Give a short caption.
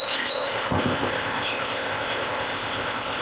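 Metal lathe running steadily with a low motor hum as its cutting tool turns a spinning metal workpiece in the chuck.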